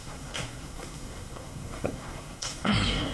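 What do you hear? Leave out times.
Close-up wet eating sounds: lip smacks, finger licking and mouthing of oat fufu dipped in peanut butter soup, in short sharp smacks at irregular intervals.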